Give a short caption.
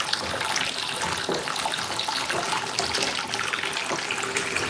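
Aquarium water running and trickling steadily.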